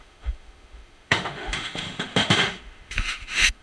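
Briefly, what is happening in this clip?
Metal tow-truck hardware clinking and clanking as it is handled.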